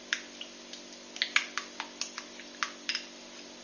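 A dozen or so light, irregular clicks of a silicone pastry brush knocking against a small glass bowl as egg yolk is beaten for glazing, over a faint steady hum.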